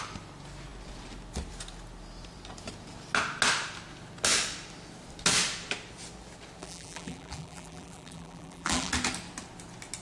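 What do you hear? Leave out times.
Plastic snap clips of an Acer TravelMate 7520 laptop's top cover clicking loose one after another as the cover is pried off the base. The sharp snaps are spread irregularly.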